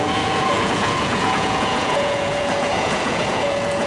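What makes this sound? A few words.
train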